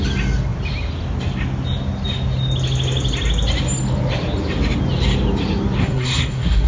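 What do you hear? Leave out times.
Birds chirping and calling in the trees, many short notes coming and going, over a steady low rumble.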